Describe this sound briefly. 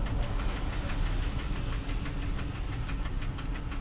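Tram running along street track, heard from the driver's cab: a steady low rumble of wheels on rails and the traction motors.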